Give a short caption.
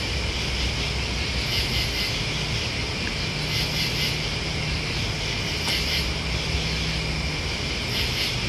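A chorus of crickets and other night insects chirring steadily.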